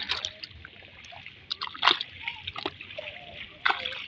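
Shallow muddy pond water sloshing and splashing as someone wades and handles a floating plastic crate, in short irregular splashes; the sharpest come about two seconds in and again near four seconds.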